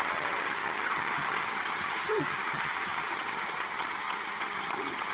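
A large audience applauding steadily, with a few scattered voices calling out over it.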